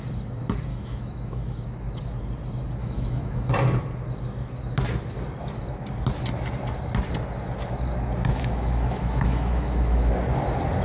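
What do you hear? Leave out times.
A basketball bouncing on an outdoor concrete court, heard from a distance.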